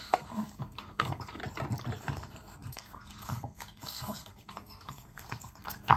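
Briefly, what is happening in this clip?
A pug licking its empty raised food bowl clean: wet laps and small clicks of tongue against the bowl, coming in irregular bursts with short pauses.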